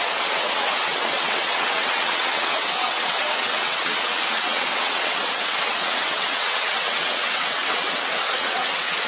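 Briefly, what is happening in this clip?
Waterfall plunging over rocks into a pool: a steady, loud rush of water.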